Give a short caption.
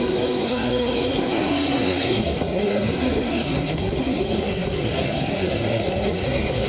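1986 Honda VFR750's gear-driven-cam V4 engine pulling away at low revs. The revs briefly rise and fall.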